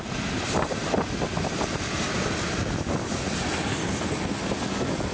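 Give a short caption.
Freight train tank cars rolling past, their wheels rumbling and clattering steadily on the rails, with gusty wind buffeting the microphone.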